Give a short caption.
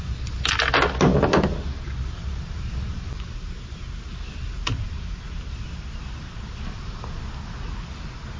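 Small clicks and light rattles of a hand tool and plastic parts as the air cleaner housing of a Ryobi gas string trimmer is taken apart by hand, over a low steady rumble.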